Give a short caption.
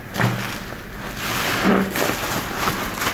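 A soapy bath sponge squeezed and kneaded by rubber-gloved hands in a basin of thick detergent foam: wet squishing and crackling of suds in repeated surges.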